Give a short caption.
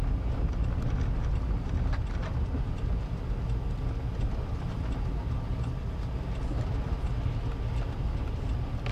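Vehicle driving on a gravel road, heard from inside the cabin: a steady low rumble of engine and tyres on gravel, with a few light clicks.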